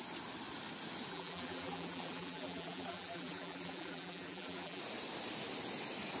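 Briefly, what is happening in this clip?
Ocean surf breaking and foaming over a rocky shore: a steady rush of waves, with a constant high hiss above it.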